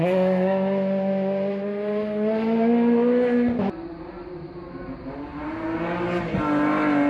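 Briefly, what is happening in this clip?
Rally car engines revving hard and changing gear, in several clips joined by abrupt cuts.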